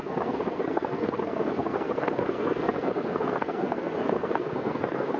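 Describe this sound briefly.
Mondial Maxi Power Black 40 cm 140 W floor fan running at medium speed: a loud, steady rush of air, with the fan's airflow blowing on the microphone.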